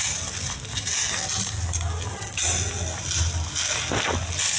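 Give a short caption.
Eggs frying in a hot dry pan with no oil, crackling and sizzling, while a metal fork scrapes and taps against the pan in irregular bursts.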